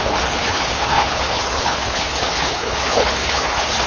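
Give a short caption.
Waterfall: falling water rushing steadily at an even level, with no breaks.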